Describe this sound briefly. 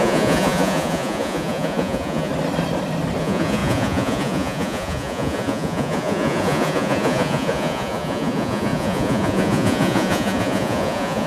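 Freight cars of a long train rolling past close by: steel wheels rumbling on the rails with clickety-clack over the rail joints.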